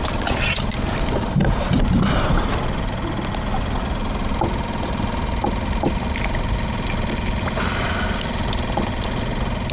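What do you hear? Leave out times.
Water lapping around a kayak.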